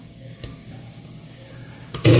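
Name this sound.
blender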